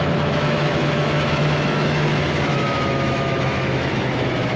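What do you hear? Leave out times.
Snowmobile engine running steadily under way, heard from the seat, with a constant drive whine over a low hum.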